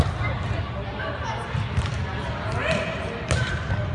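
Volleyball being struck by players' hands and forearms in a rally: short sharp slaps, the loudest just after the start, more about two seconds in and near the end.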